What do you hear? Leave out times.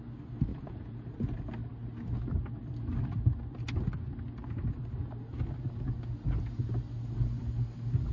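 AVW tunnel car wash heard from inside the car: a steady low hum.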